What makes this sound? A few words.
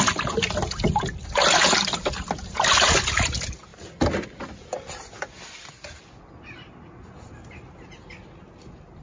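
water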